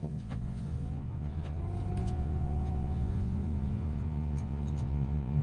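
Car engine and road noise heard from inside the cabin as the car drives off, with a faint whine rising in pitch about one and a half seconds in. A few light clicks and rattles are scattered through it.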